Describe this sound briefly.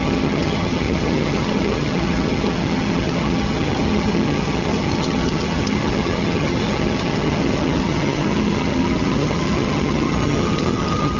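Boeing 737-800's CFM56-7B jet engines heard from the cabin over the wing, spooling up for takeoff.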